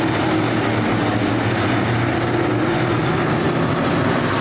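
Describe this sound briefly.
A field of dirt-track street stock race cars running at racing speed, many engine notes overlapping in a loud, steady din that rises and falls as cars go by.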